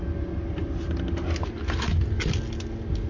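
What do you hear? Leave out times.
Handling noises from a plastic dash bezel and small tools.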